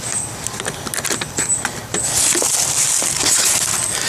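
Rustling and crackling of dry leaf litter and brush underfoot, with scattered sharp clicks like small twigs snapping.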